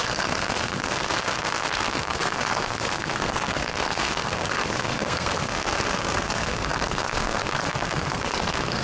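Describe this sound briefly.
Steady rain falling on wet paving: a dense hiss of small drop ticks.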